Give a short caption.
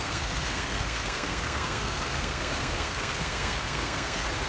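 Stream water rushing steadily over mossy rocks in a small cascade.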